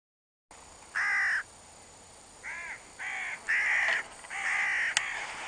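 Crow cawing: a series of about six short, harsh caws, the first coming about half a second in after a moment of silence.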